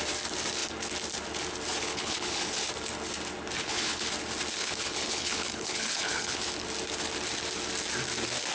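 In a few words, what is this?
bubble wrap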